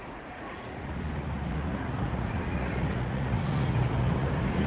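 A car approaching on the road alongside: a low engine hum with tyre noise that grows steadily louder, loudest near the end.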